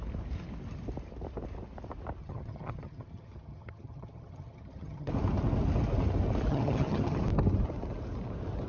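Wind buffeting the microphone over the low rumble of a moving vehicle, with small rattles and knocks. About five seconds in the wind noise gets much louder for a couple of seconds, then eases.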